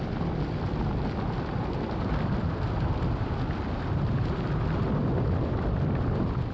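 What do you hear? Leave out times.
Wind buffeting a camera microphone during a parachute descent under an open canopy: a steady low rumble.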